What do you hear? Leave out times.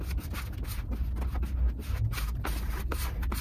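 A hand-held applicator pad rubbing finish into a walnut plywood panel, a continuous run of short, irregular back-and-forth wiping strokes.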